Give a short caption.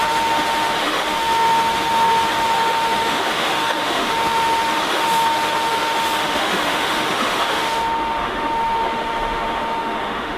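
Shallow creek water running steadily over rocks, a continuous rushing.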